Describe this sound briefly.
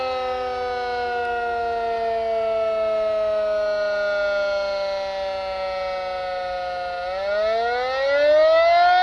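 Community fire siren sounding the fire brigade alarm that calls out the volunteer firefighters.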